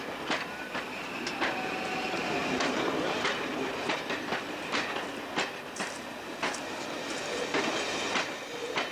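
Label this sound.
train wheels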